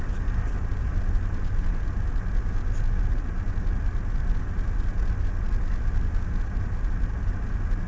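A steady low rumble of background noise, with no distinct knocks or events.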